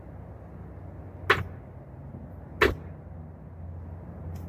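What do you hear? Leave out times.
A small van's rear hatch being pulled down and shut.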